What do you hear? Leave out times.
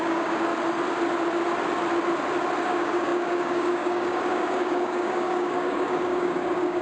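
EP07 electric locomotive pulling away with a passenger train, its traction motors whining in a tone that rises slowly as it picks up speed, over the rolling noise of the passing coaches.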